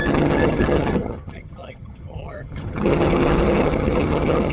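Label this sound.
anchor chain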